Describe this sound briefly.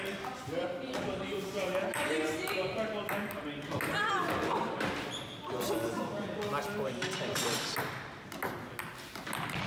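Table tennis ball clicking off bats and the table.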